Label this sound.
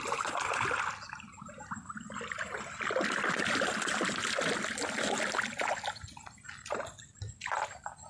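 fish splash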